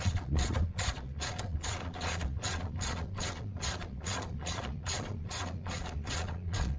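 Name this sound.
ratchet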